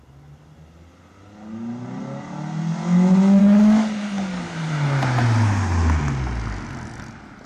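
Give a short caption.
2007 Toyota Corolla with a twin-loop exhaust accelerating hard away from the kerb.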